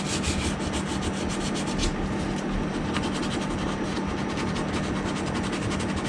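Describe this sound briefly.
Coarse 180-grit sandpaper rubbed by hand in quick short strokes over filler putty on a plastic model hull, roughing down the puttied seams. The scratching runs on evenly throughout.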